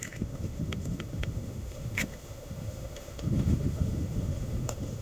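Low rumble of wind on the microphone, with a few short sharp taps and clicks of a knife cracking eggs over a clay pot, the sharpest about two seconds in and near the end.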